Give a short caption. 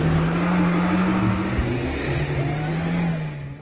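A classic Lada sedan's engine is revved hard while the stuck rear wheels spin in mud. The pitch rises and falls again and again.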